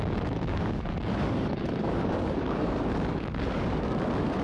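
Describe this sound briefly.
Freefall airstream rushing over a skydiver's helmet-mounted camera microphone: a steady, unbroken wind roar.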